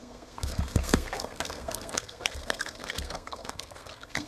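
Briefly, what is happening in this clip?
Golden retriever licking, slurping and chewing spaghetti with wet mouth smacks, and panting between mouthfuls. A few sharp knocks stand out.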